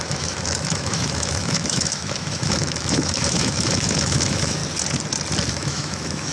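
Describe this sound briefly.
Steady crackling, rustling movement noise with scattered small clicks, from a camera travelling fast and low over dirt, gravel and dry leaves.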